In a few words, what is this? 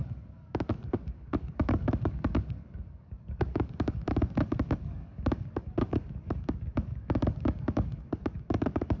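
fireworks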